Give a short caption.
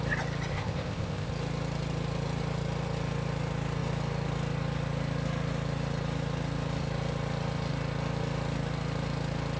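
Rototiller's small gasoline engine running at a steady idle, with no change in speed.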